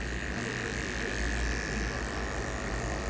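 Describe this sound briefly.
Electric hair clippers running steadily with a thin high whine while cutting short hair at the side of the head.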